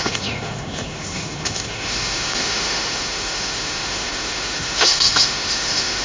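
Garden lawn sprinkler spraying water, a steady hiss that starts about one and a half seconds in. A quick run of sharp ticks comes about four and a half seconds in.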